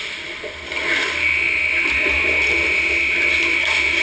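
Ice hockey skate blades scraping and gliding on rink ice as skaters close in on the goal, a steady hiss that swells about a second in. A sharp stick or puck click on the ice near the end.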